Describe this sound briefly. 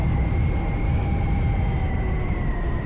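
Electric motorbike's 8 kW motor whining, its pitch rising as the bike gathers speed, holding steady.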